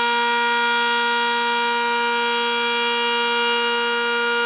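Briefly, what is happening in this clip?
Sentry 10V outdoor warning siren sounding a steady alert tone, held at one pitch.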